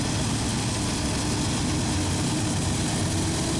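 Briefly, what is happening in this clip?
Norfolk Southern mid-train distributed-power GE diesel locomotives, a Dash 9 and an AC44, working under power with a steady, heavy engine drone as they draw near. Under it, the steady rolling of loaded double-stack well cars on the rails.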